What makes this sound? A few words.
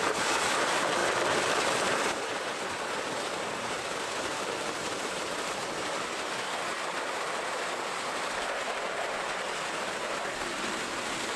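concrete pump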